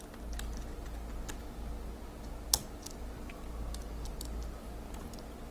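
Keystrokes on a computer keyboard: a sparse scatter of soft clicks, with one sharper click about two and a half seconds in.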